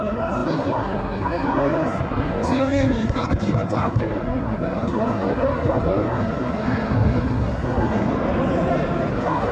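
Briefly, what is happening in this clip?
Several people's voices talking and calling out at once in a large sports hall.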